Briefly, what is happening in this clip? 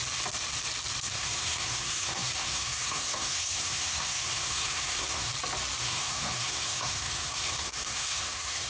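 Sliced onions sizzling steadily in hot oil in a non-stick pan, with a spatula stirring and scraping through them.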